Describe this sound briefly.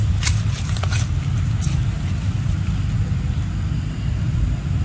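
Steady low rumble throughout.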